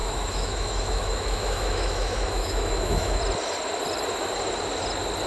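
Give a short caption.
Train rolling past on the rails, wheels running over the track.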